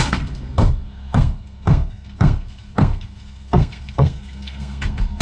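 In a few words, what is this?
staple gun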